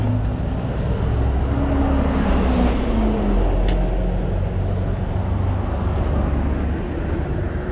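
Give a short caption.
Road traffic on a busy multi-lane street: several cars pass close by one after another, their engine and tyre noise swelling and fading over a steady low rumble.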